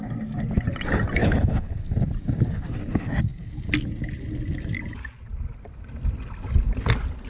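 Water sloshing and bubbling against an action camera's waterproof housing as a spearfisher swims, with many irregular low knocks and a few sharp clicks.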